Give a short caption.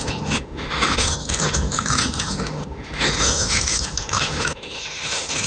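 A knife blade shaving and carving bars of soap: crisp, raspy scraping strokes one after another, with a few sharp clicks as the blade cuts.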